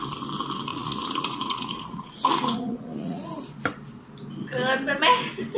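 A person slurping the pudding and its liquid straight from a plastic cup for about two and a half seconds, a wet sucking sound. A short vocal hum follows, then a few spoken words near the end.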